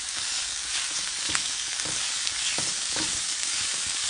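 Diced onions and bell peppers sizzling in olive oil in an enamelled cast iron skillet, stirred with a spatula that scrapes against the pan now and then.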